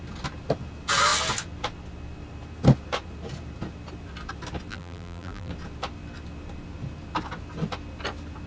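Tools and small metal parts handled on a workbench during disassembly of an old RF signal generator chassis: scattered clicks, clinks and knocks, with a sharper knock near three seconds in and a short rasping burst about a second in.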